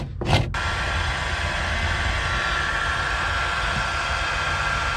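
A few rasping strokes of a carbide scraper on old wood. Then, from about half a second in, a heat gun's fan blows steadily with a faint whine as it dries out the damp wood, until it cuts off near the end.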